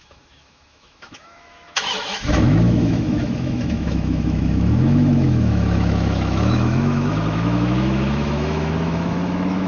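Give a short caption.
Dodge Viper V10 starting.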